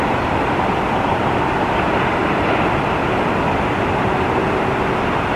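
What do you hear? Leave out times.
Steady rushing outdoor noise with a faint even hum.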